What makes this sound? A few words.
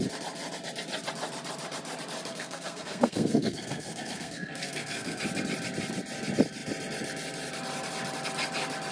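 spray gun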